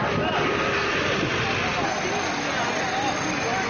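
Street ambience: a few words from people talking close by, over steady traffic-like background noise. A thin, faint high whine comes in about halfway through.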